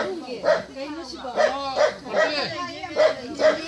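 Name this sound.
animal calls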